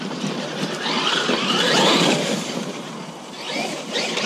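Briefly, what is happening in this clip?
Traxxas Maxx RC monster truck driving on dirt and dry leaves. Its brushless electric motor whines up and down in several bursts of throttle, and the tyres churn the ground.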